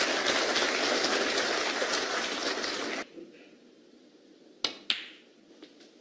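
Audience applauding, cut off abruptly a little over three seconds in. About a second and a half later come two sharp clicks a quarter of a second apart: snooker balls being struck.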